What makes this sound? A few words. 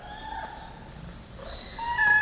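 cat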